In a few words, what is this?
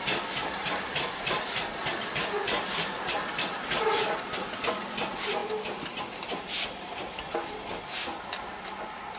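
steam locomotive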